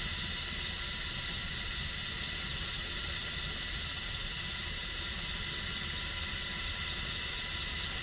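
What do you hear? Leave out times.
MH-60 Jayhawk helicopter in flight, heard from inside its open-door cabin: a loud, steady drone of twin turboshaft engines and rotor with several high whining tones over a low rumble.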